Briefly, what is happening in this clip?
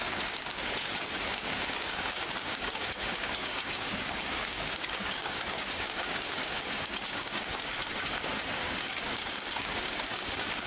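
Heavy rain mixed with hail pelting down on asphalt and foliage: a loud, dense, steady hiss made of countless small impacts.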